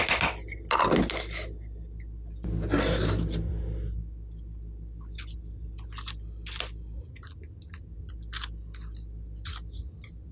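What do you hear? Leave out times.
Short crunchy crackles and clicks, spaced out with quiet gaps.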